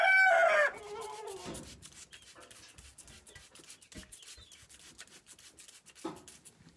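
A rooster crowing, the call ending about a second in. After it, only faint rubbing and light clicks from the hen being handled.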